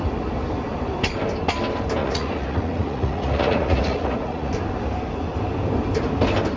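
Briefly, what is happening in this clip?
Train carriage running along the track: a steady low rumble with irregular sharp knocks and clicks as the wheels pass over rail joints.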